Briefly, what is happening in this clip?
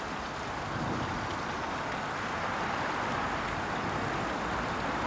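Fast-flowing floodwater rushing, a steady even wash of noise.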